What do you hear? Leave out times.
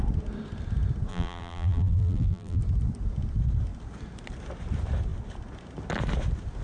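A boulderer's strained, heavy breathing while mantling over the top of a rock.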